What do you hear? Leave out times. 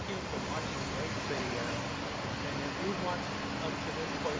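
New Flyer DE60LFR diesel-electric hybrid articulated city bus running steadily at a stop.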